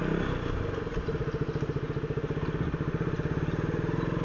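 Motorcycle engine running at low, steady revs while the bike rides slowly over a rough gravel road, heard from the rider's seat as an even, rapid engine beat that eases slightly midway and picks up again near the end.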